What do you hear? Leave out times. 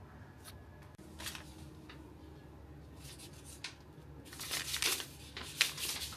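Scattered rustling and light clicks of things being handled, over a steady low hum.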